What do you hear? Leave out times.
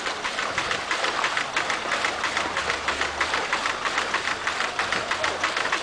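Small live-steam stationary engines running, a steady fast clatter of valve gear and exhaust beats.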